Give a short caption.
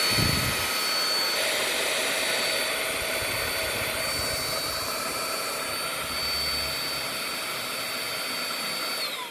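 Xiaomi Dreame V9P cordless stick vacuum running on its lowest speed setting.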